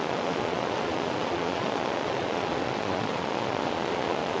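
Steady, even background hiss with no other sound in it.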